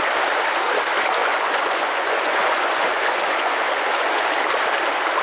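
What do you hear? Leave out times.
Small brook rushing steadily, an even wash of running water with no breaks.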